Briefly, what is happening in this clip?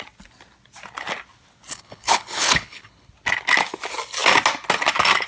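Cardboard toy packaging being pulled and torn open by hand.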